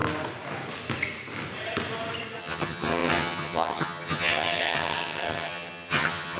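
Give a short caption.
Basketball bouncing on a hardwood gym floor during play: irregular thuds as the ball is dribbled and shot.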